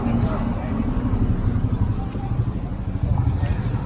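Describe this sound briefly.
Roadside street sound: a motor vehicle running.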